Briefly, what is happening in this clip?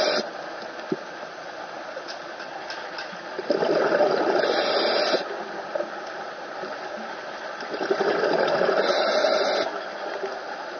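Scuba diver breathing through a regulator underwater.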